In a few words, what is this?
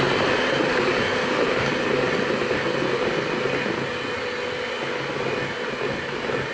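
hand mixer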